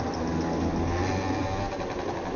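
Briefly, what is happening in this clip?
Small motorcycle engine heard from on board while riding, its revs rising and falling several times as it works along a muddy track, under steady wind noise.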